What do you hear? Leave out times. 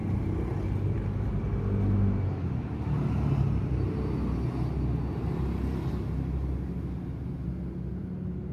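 Road traffic: a steady rumble of motor vehicle engines that swells and fades as vehicles pass.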